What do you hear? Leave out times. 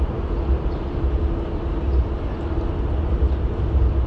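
City street ambience: steady traffic rumble.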